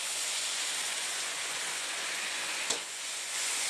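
Sambal paste of onion, tomato and red chilli sizzling in hot oil in a steel wok as a metal spatula stirs it, a steady hiss with one sharp knock about two and a half seconds in.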